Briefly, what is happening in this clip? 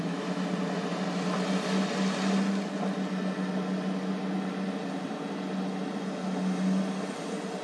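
Hydraulic excavator's diesel engine running steadily as it loads coal into a dump truck: a constant hum that swells now and then.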